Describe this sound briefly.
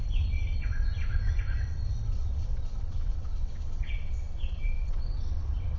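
Songbirds chirping and calling, with many short whistles and trills.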